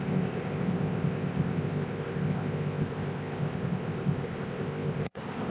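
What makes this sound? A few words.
background noise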